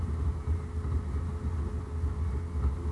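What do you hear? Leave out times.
Thojomech F12A CNC mill's spindle running with a standard cutter milling aluminium under flood coolant.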